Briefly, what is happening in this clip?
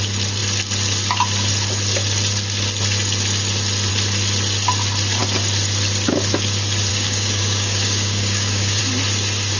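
Chopped tomatoes and green chillies sizzling in hot oil in a kadhai, stirred now and then with a wooden spatula, over a steady low hum.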